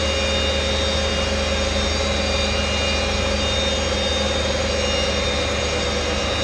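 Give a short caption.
Olive mill machinery running steadily: a constant low drone with a steady high-pitched whine over it.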